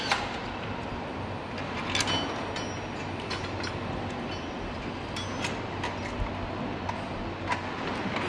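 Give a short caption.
Factory-floor ambience: a steady low hum with scattered light metallic clicks and clinks from work at an engine hanging on a hoist chain.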